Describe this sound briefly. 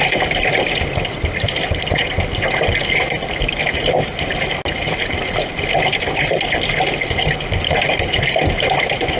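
Water rushing and splashing along the hull of a racing canoe paddled at speed, with the irregular splash of paddle strokes throughout.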